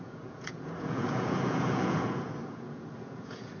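A single click from the climate-control panel, then air rushing from the car's heater blower, swelling for about two seconds and dying away.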